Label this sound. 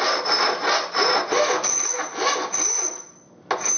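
file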